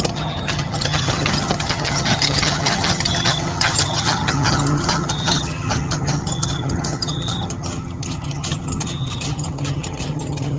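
Horse's hoofbeats at a jog on a sand arena footing, an uneven run of soft clip-clops, with a short high chirp every second or two.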